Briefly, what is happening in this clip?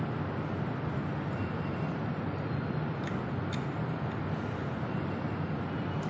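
A steady, even hum and hiss of background machinery, with a few light metallic clicks and taps from hand tools and scooter parts as the front wheel axle nut is worked with a wrench.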